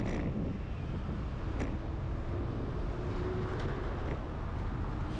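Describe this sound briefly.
Steady wind rush on a GoPro's microphone while cycling through city traffic, over the hum of road vehicles.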